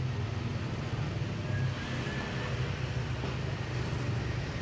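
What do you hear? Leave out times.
Steady low engine rumble of street traffic, swelling briefly now and then as vehicles pass.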